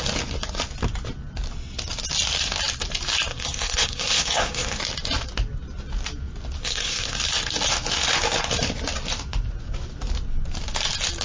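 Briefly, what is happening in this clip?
Foil wrappers of trading-card packs crinkling and tearing as they are pulled open by hand.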